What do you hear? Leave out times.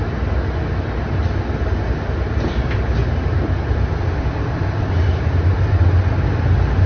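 Mercedes-Benz O530 Citaro single-decker bus's diesel engine heard from inside the cabin.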